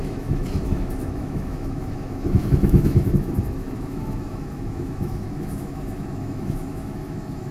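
Rumble of a SEPTA Market-Frankford Line Kawasaki M-4 elevated train, heard from inside the car as it runs along the el. It swells louder for about a second around three seconds in, then eases off steadily as the train slows toward the next station.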